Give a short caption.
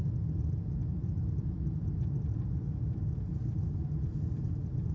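Steady low rumble of engine and airflow noise heard inside the cabin of a Boeing 747-8 Intercontinental airliner in motion, unchanging throughout.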